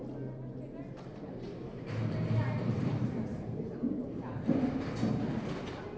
Museum Boijmans van Beuningen, Rotterdam, Nederland - Museum Restaurant
General atmosphere in the museums restaurant.
Zoom H2 recorder internal mics.